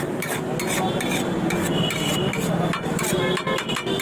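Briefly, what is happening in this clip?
Steel spatula scraping and clinking against a flat griddle (tawa) as a thick chaat mixture is stirred and mashed.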